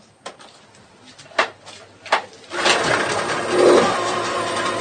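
A few sharp clicks, then a Yamaha 15 hp outboard motor starts a little under three seconds in and runs steadily, swelling briefly about a second later. It is being test-run after its carburetor was refitted.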